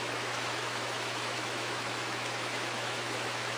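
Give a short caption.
Mountain stream flowing steadily, an even rushing of water, with a steady low hum underneath.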